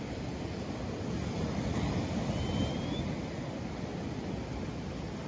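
Small waves breaking and washing up a sandy shore: a steady low rush of surf. A faint, short rising whistle about two seconds in.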